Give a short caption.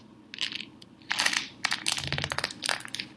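Christmas wrapping paper crinkling and tearing as a small gift is unwrapped by hand.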